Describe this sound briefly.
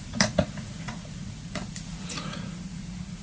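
Small clicks and taps of fingers working the ends of lead wire down onto a fly hook held in a tying vise.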